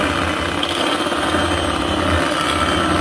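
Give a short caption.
Small electric hand mixer running steadily, its twin beaters whisking thick cake batter in a glass bowl.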